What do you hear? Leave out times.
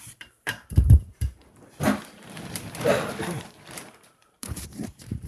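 Irregular knocks and thuds mixed with rustling.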